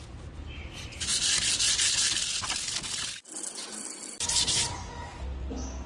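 PVC sheet rubbed by hand with a small blue pad: dry, scratchy scrubbing strokes, strongest for about a second and a half from about a second in, with a shorter burst about four and a half seconds in.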